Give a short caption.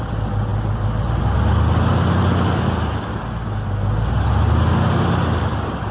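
Airboat engine and rear propeller running under way, with a steady low hum.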